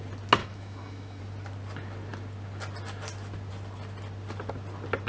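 Cardboard visor being handled and pressed onto a cardboard and papier-mâché helmet: a few sharp taps of card on card, the two loudest in the first second, then scattered light ticks and scrapes.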